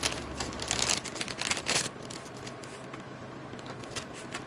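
Paper packet of dry onion soup mix rustling and crinkling as it is handled and shaken out over a bowl. The sound is busiest in the first two seconds and softer after that.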